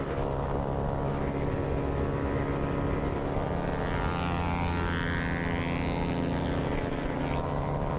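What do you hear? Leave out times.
Motorcycle engine running steadily at cruising speed, heard from the rider's own camera microphone.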